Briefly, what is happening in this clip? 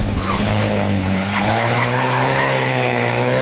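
Rally car engine running loud as the car passes on the stage road, its note rising and falling.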